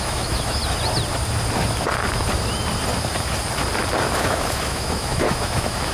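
A horse walking on a sand arena, faint and irregular: soft hoof and tack sounds, with one clearer knock about one and a half seconds in. Birds chirp faintly early on over a steady high insect whine.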